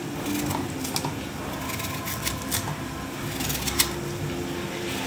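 A kitchen knife cutting raw chayote squash held in the hand, a series of short sharp clicks as the blade goes through the firm flesh, the loudest about four seconds in, with the pieces dropping into a bowl. A faint steady low hum runs underneath.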